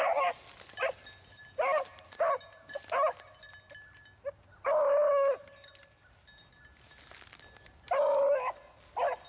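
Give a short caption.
A beagle baying on a rabbit's trail: a broken string of short yelps.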